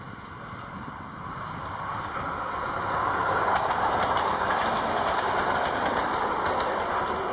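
A train of two M262 diesel railcars with a trailer car passing close by. It grows louder about two to three seconds in as it draws level, and the wheels clatter over the rail joints.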